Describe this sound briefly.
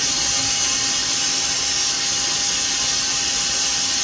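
Fadal VMC-4020HT CNC vertical mill's axes traversing under power.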